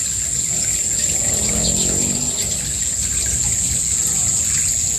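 Small stream trickling over rocks, a steady running-water hiss, with a constant high-pitched drone over it.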